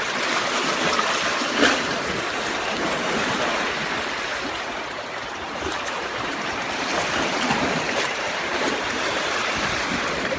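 Small sea waves washing against the rocks of a jetty, a steady rush of water, with a brief louder splash about one and a half seconds in.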